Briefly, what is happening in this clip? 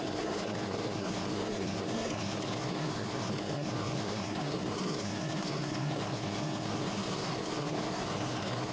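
Self-propelled forage harvester running steadily while chopping maize: an unchanging machine drone with a strong low hum over a constant wide rushing noise.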